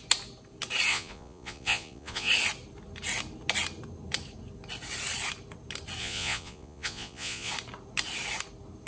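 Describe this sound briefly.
Vegetable peeler scraping along a carrot in quick repeated strokes, shaving it into ribbons.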